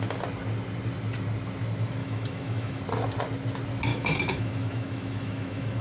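Kitchenware clinking: a tray and a china plate knocking together as food is slid off the tray, a few light clicks, then a quick cluster of sharper clinks about three and a half seconds in. A steady low hum runs underneath.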